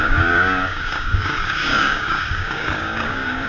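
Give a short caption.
KTM 125 EXC two-stroke enduro engine revving up and down over and over as the bike is ridden hard over rough ground, with knocks from the bumps.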